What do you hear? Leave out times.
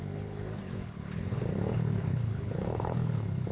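Trail motorcycle engine revving.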